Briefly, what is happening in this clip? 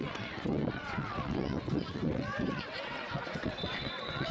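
Young footballers' high voices shouting and calling out to each other on the pitch during play, with scattered short knocks.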